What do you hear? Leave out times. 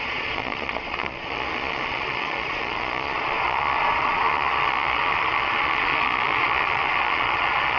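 Steady hiss of radio static from a ghost-hunting spirit box left running.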